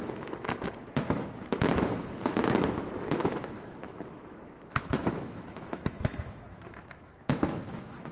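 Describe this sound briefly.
Aerial firework shells bursting in a display.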